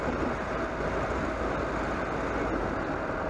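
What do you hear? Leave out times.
A vehicle driving steadily along a road, its engine and road noise close to the mounted camera, with a steady hum running through it.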